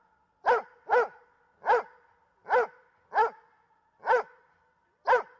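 A dog barking: seven short barks about half a second to a second apart.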